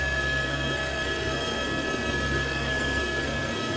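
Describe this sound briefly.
Steady helicopter cabin noise: a constant low engine and rotor rumble with several steady whining tones over it, unchanged throughout.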